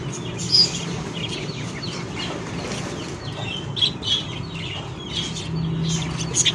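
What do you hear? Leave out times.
Budgerigar chicks in a nest pot making irregular short scratchy rustles and chirps as they shuffle and flutter about on the bedding, over a steady low hum.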